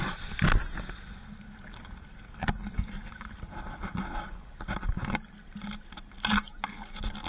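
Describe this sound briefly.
Water sloshing and splashing around a kayak's hull while it is paddled, with several sharp knocks against the hull.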